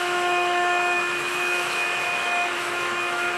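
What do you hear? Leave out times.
CLEANmaxx cordless cyclone vacuum cleaner running with a steady whine.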